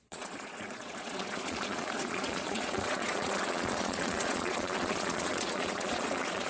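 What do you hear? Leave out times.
A pan of chicken curry with potatoes and peas bubbling and sizzling steadily as it cooks.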